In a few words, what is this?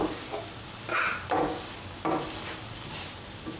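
spatula stirring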